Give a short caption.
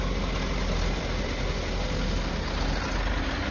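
Diesel engine of earth-moving or farm machinery running steadily.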